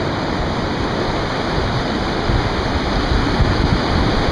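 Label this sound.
river rapids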